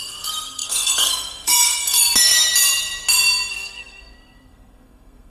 Rue Pen ar Bed, Confort-Meilars, France - Chime wheel
This is a recording of chime wheel ("roue à carillons" in french), also named "fortune wheel" or "glory wheel", which used to be a very common percussion instrument in the Middle Ages in Brittany. It is comprised of twelve small bells covering the twelve notes composing an octave.
Those wheels were primarily used for celebrating baptisms and weddings. This specific wheel can be found in the Notre-Dame-de-Confort church, and is the only known remaining in the Finistère, at the extreme west part of Brittany.
10 August 2016, 17:00